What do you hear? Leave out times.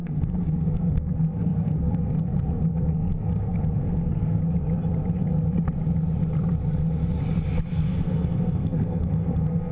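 Steady, muffled low rumble of wind and road noise picked up by a camera riding on a moving bicycle.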